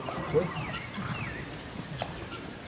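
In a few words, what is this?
birds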